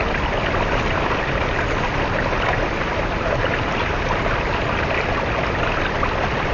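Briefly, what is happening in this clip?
Water from a garden fountain splashing and trickling steadily, an even rushing without pause.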